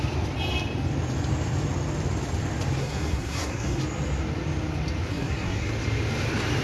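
A steady low rumble of background noise, with a few faint light ticks about three and a half to four seconds in.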